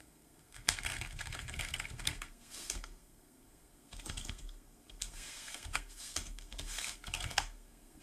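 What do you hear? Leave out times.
Computer keyboard being typed on in short irregular runs of clicking keystrokes, with brief pauses between runs.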